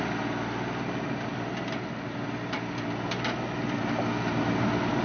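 Toyota pickup truck engine running steadily as the truck drives off slowly over a dirt track, a low even drone with a few scattered sharp ticks.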